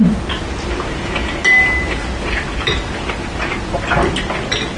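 Metal cutlery clinking against ceramic dishes at the table: a few light clicks, and one sharp clink about one and a half seconds in that rings briefly.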